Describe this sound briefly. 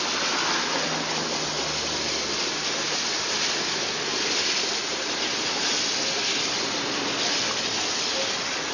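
Steam locomotive working a passenger train across a bridge: a steady, even rumble of the engine and rolling cars that holds at one level throughout.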